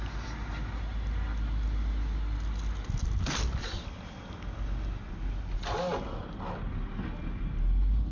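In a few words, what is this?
wind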